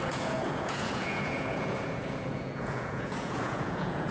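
Irregular clicks of table tennis balls bouncing off tables and paddles in rallies across a busy table tennis hall.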